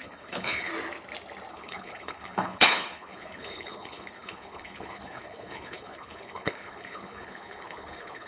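Thick tamarind gravy (sundakkai vatha kuzhambu) bubbling and popping in a nonstick pan. A ladle scrapes through it about half a second in and knocks sharply against the pan about two and a half seconds in, the loudest sound.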